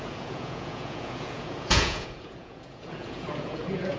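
A single strike landing on a heavy punching bag: one sharp, loud thud about two seconds in that dies away quickly.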